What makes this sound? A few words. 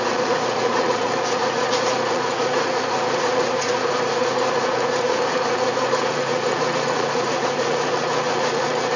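milling machine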